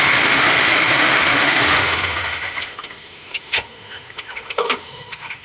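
Toyota Hiace diesel engine idling steadily with its new fuel filter fitted and primed, then shutting off about two seconds in. A few light clicks follow.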